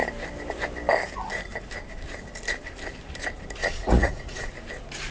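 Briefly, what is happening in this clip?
Hand stone rubbed back and forth on a flat stone grinding slab, grinding charred plant matter to powder.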